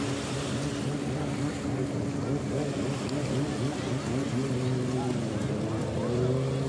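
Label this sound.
jet ski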